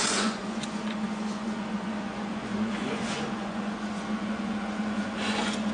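A welder's arc crackling as it fills a drilled hole in a car's sheet-steel inner fender, cutting off about half a second in. A steady low hum runs underneath, with two short, fainter bursts of noise later on.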